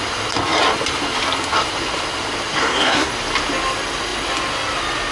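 Tofu pieces deep-frying in hot oil in a wok, sizzling steadily. A wire spider strainer clicks and scrapes against the wok a few times, with short louder rushes of sizzle about a second in and again around three seconds in as pieces are stirred and lifted.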